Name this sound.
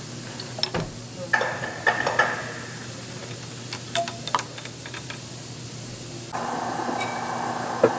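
electric hoist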